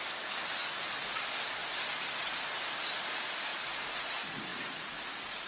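Heavy rain bucketing down outdoors, a steady hiss of rain on the ground with a few faint separate drop ticks; the hail has just stopped.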